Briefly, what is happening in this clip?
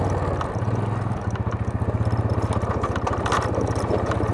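ATV engine running steadily as the quad rides over a rocky dirt trail, with clattering and scraping from the machine and the ground.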